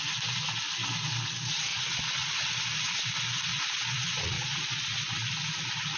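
Sliced ivy gourd (kundri) frying in hot oil in a kadhai: a steady sizzle that grows a little louder about one and a half seconds in.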